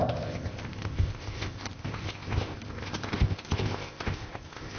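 Wood shavings poured from a plastic bag into a metal stock tank: a steady spray of many small crackles and rustles on the tank floor, opening with a loud knock.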